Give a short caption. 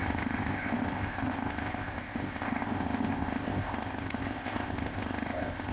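Grey-and-white kitten purring steadily while being stroked, over a steady background hum.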